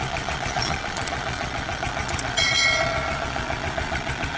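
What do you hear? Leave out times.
1990 Eicher Goodearth tractor's air-cooled diesel engine running with a rapid, even knocking beat.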